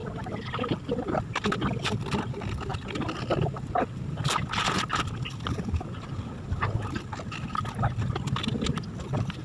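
Pencil scratching on paper with scattered soft taps and knocks against the table; one sharper click about four and a half seconds in.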